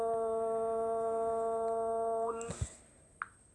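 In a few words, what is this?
voice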